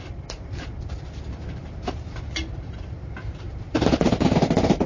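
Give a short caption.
Tile-laying work on a mortar floor bed.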